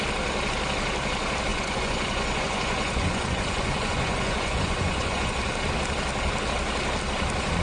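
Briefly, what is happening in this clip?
Heavy vehicle engine running steadily at low revs under a constant hiss.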